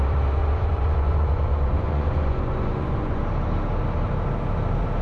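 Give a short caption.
Mack truck's diesel engine running under way, with road noise, the engine pitch drifting up and down and two brief dips in the sound.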